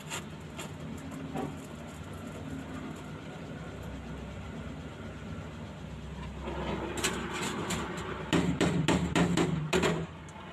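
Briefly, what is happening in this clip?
Stick (arc) welding on a car's sheet-metal floor pan: a steady crackle from the arc.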